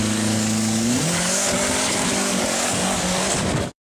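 Car engine running hard at highway speed under heavy wind rush. The engine note steps up in pitch a little over a second in and wavers after that. The sound cuts off abruptly just before the end.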